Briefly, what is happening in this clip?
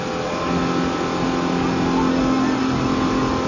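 Twin Yamaha outboard motors on a speedboat running hard at speed, a steady engine drone over the rush of water and wind.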